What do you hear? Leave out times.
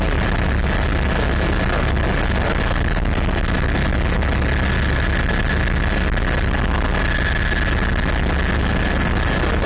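Helicopter in flight, heard from inside the cabin: a loud, steady drone of rotor and engine with a constant high whine over it.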